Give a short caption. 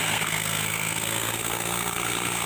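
Heavy tractor engine sound running under load, a low rumble that swells and drops with several short breaks.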